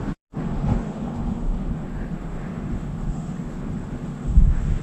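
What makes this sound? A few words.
footsteps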